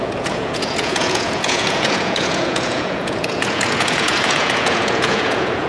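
1903 Springfield rifles being spun and handled in exhibition drill: scattered sharp clicks and slaps of hands striking the rifles, bunching into a quick run about three and a half seconds in, over a steady background hum of the hall.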